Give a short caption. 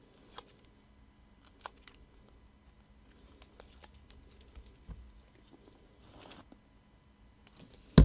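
Scissors snipping foam pads into small pieces, with paper and card rustling and light taps as the pieces are handled.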